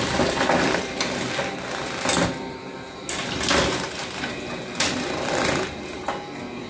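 Coleiro seedeaters bathing in a small water dish: faint, irregular bursts of splashing and wing-fluttering as the birds beat their wings in the water, several in a row a second or so apart.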